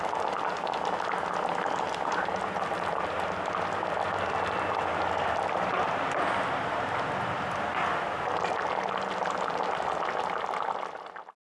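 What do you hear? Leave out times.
Thick, besan-thickened sambar boiling gently in a pan, its bubbles popping in a steady run of small plops.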